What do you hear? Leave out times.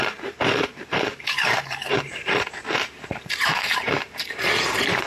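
Close-miked eating: chewing and crunching mouthfuls of dark purple cubes, with many short crackling crunches in irregular runs.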